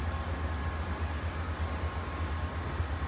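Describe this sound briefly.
Union Pacific diesel locomotive idling at a standstill with a steady low rumble.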